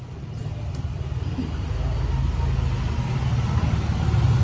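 Low rumble of a motor vehicle's engine, growing steadily louder over a few seconds.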